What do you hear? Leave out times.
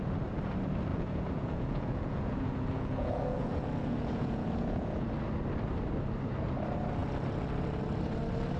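2018 Honda Rebel 500's parallel-twin engine running steadily at highway cruising speed through a Radiant Cycles Shorty GP slip-on exhaust, its pitch drifting gently up and down, over road and wind noise.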